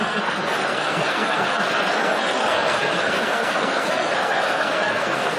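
Studio audience laughing, one long unbroken spell of laughter at a steady level.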